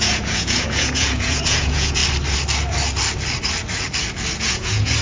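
Small hand brush scrubbing dry against a palm trunk's fibrous bark in quick, even back-and-forth strokes, about five a second, rubbing off black fungus.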